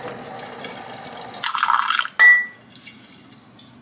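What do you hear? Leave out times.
Moroccan tea being made in a hammered stainless-steel teapot: a spoon and the hinged lid clink and knock against the metal pot, and water is poured in several times.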